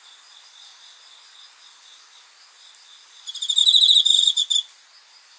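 A cricket gives one loud, fast-pulsed chirping trill lasting about a second and a half, starting about three and a half seconds in and stopping abruptly. Fainter, steady high chirping sounds in the background.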